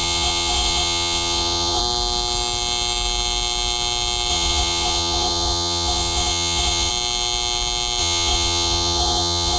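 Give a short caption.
Simulated TIG welding arc sound from a Soldamatic augmented-reality welding trainer.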